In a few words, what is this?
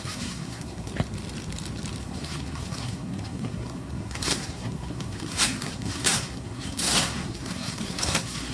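plastic bag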